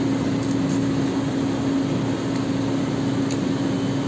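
Steady mechanical hum: an even hiss with one constant low droning tone.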